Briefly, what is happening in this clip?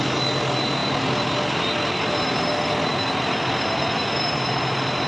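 Polyethylene (EPE) foam sheet extrusion line running.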